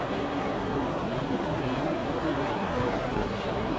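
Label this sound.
river water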